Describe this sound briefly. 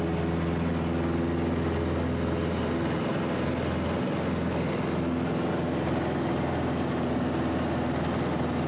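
Small propeller aircraft engine growing steadily louder as it approaches.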